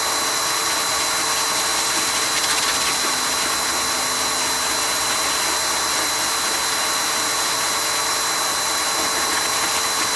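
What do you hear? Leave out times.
High-velocity pet dryer running steadily, a rush of blown air with a steady high-pitched whine from its blower motor.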